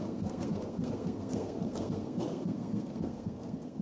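Many members thumping their desks in applause, a rapid, uneven patter of dull thumps that shows approval of the vote count just read out.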